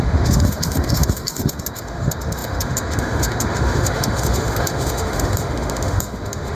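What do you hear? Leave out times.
A puppy's metal leash clip and collar hardware jingling and clicking over a rumble of handling noise, as it chews and paws at its leash.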